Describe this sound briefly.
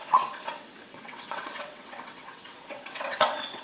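A puppy eating from a stainless steel bowl: its food and snout clink and scrape against the metal in irregular bursts.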